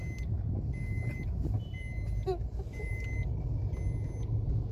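Car cabin noise while driving: the steady low rumble of the engine and tyres, with a faint short beep repeating every second or so.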